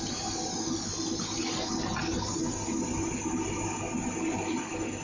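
Steady rushing background noise with a low hum underneath.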